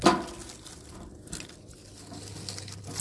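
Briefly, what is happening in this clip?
Dry twigs and leaves handled, knocked and snapped into place.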